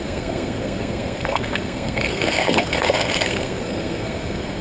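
Hooked sea-run cutthroat trout splashing at the surface of the water, a flurry of splashes from about one and a half to three and a half seconds in, the loudest around three seconds.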